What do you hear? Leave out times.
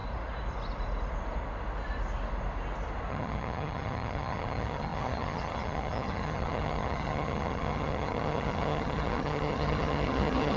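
Class 323 electric multiple unit's traction motors whining in several tones that rise in pitch as it accelerates, over rail noise.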